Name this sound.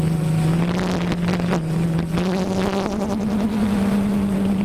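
drone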